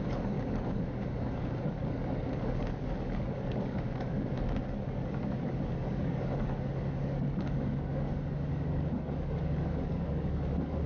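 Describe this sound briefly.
Diesel railcar running steadily at speed, heard from inside the passenger cabin: a low engine drone under wheel-on-rail rumble, with occasional sharp clicks from the track.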